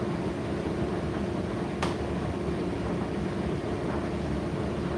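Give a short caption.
Indesit IDC8T3 condenser tumble dryer running.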